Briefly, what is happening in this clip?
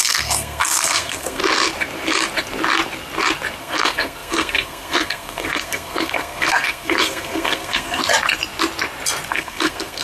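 Close-miked eating sounds: wet chewing, lip smacks and mouth clicks from mouthfuls of takeout Chinese food.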